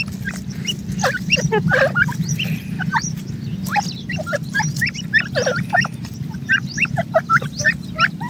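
Francolins (teetar) calling in a rapid run of short chirps, several a second and many falling in pitch, over a steady low hum. The sound cuts out abruptly near the end.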